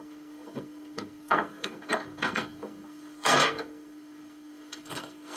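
Old wooden cupboard's metal hasp unfastened and its double doors pulled open: a run of small clicks and knocks, then one louder wooden knock about three and a half seconds in.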